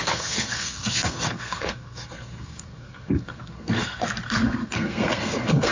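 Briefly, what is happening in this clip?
Paper handling: the pages of a spiral-bound planner being flipped and a cash envelope organizer's paper envelopes being shuffled, a string of soft rustles, light taps and scrapes.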